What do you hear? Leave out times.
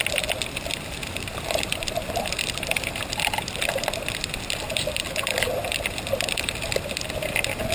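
Muffled underwater ambience over a coral reef: a steady scatter of faint clicks and crackles over a low hiss, with a wavering mid-pitched drone underneath.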